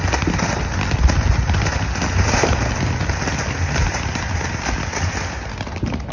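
Ground fountain firework hissing and crackling as it sprays sparks, thinning out near the end as it burns down.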